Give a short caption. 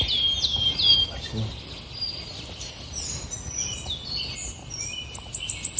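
Birdsong from a bird video playing on a television.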